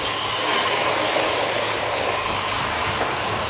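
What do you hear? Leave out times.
Jet from a Ballorex B7KS-CW130 2300-watt high-pressure washer spraying onto a car's body panels and glass, a steady hiss of water hitting metal and glass, with a faint steady low hum underneath.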